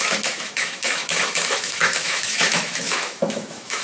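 A utensil stirring thick yogurt-based sauce in a plastic mixing bowl, scraping and clicking against the bowl's sides in irregular strokes, a few each second.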